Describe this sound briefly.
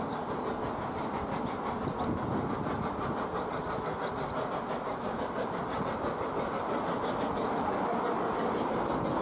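Steam locomotive approaching along the line, unseen, its running sound growing steadily louder.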